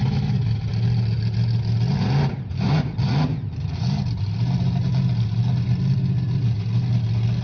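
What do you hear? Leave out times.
Monster truck engine revving up and down as the truck climbs onto and drives over a row of cars.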